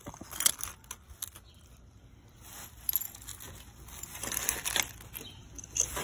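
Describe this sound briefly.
Plastic sheeting crinkling and rustling as it is handled around a smashed ceramic vase, with scattered irregular crackles and clicks.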